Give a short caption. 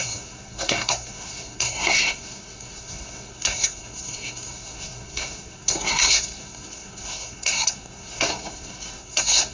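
Metal spoon stirring a moist, oil-dressed couscous salad in a glass jug.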